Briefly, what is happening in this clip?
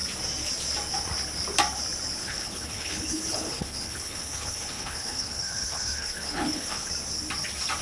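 Insects chirring steadily in a continuous, high-pitched pulsing trill, with occasional soft clicks and knocks over it.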